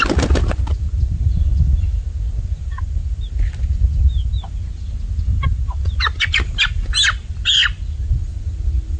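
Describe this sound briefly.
Young chick cheeping in short scattered calls as it is held and handled.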